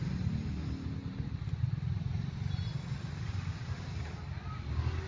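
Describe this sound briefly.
Low rumble of motorbike traffic, with voices in the background.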